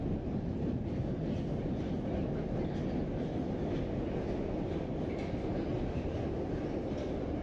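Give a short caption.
Moscow Metro 81-717/714 subway train running steadily through the tunnel, heard from inside: a loud, even low rumble of wheels on rail with faint ticks now and then.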